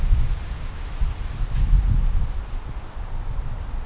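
Low, uneven background rumble with no distinct event.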